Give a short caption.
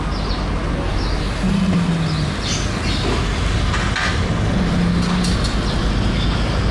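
Steady low rumble of street traffic.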